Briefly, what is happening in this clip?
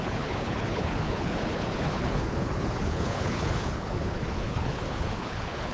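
The Waikato River at Huka Falls rushing as white water through a narrow volcanic rock ravine: a loud, steady rushing of water.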